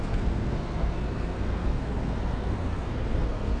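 Steady, even rushing noise with a low rumble underneath, filling the gap between phrases; a man's voice comes in right at the end.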